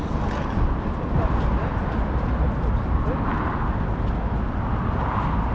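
Outdoor city street ambience: a steady low rumble of road traffic, with faint voices in the background.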